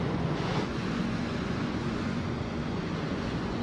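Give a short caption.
Wind and rushing water from a car ferry under way, heard from the open deck, with a faint steady low hum.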